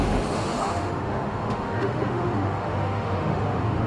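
A car engine idling with people talking in the background. The deep rumble drops away suddenly about half a second in, and a steadier, lighter engine hum carries on.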